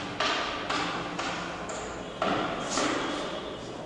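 Chalk writing on a blackboard: a run of scratchy strokes, each starting with a sharp tap, about two a second.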